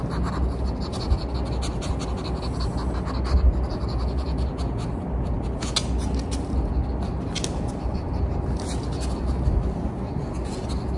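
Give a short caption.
A pug moving about on a hard floor: scattered light clicks and scratches of its claws on the floor, with sniffing, over a steady low rumble.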